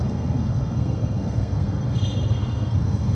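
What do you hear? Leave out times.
Steady low outdoor background rumble.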